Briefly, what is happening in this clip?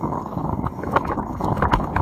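YT Capra enduro mountain bike descending a dirt forest trail at speed.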